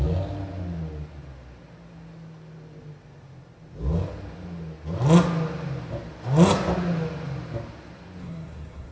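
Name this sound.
car exhaust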